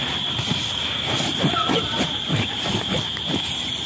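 Steady high-pitched insect drone, with scattered short soft thuds and swishes at an irregular pace.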